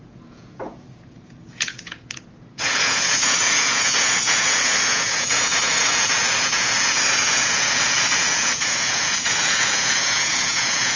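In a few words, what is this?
spray paint can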